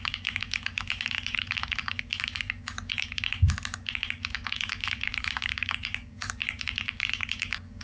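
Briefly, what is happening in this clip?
Typing on a Meletrix Zoom75 SE mechanical keyboard with stock Gateron Quinn tactile switches, a PC plate, plate foam, switch pad and PBT keycaps: deep thocks in quick runs of keystrokes broken by short pauses.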